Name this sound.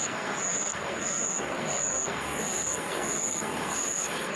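insect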